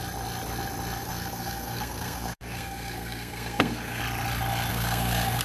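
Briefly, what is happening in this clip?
AC vacuum pump running steadily, evacuating a car's air-conditioning system through the manifold gauge hoses before the refrigerant charge.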